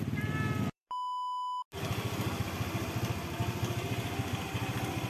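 Motorbike engine running, cut off about half a second in by an edited-in steady beep tone lasting about a second, after which the engine running resumes.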